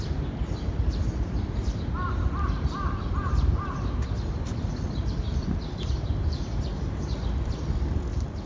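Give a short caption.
Birds calling in the trees.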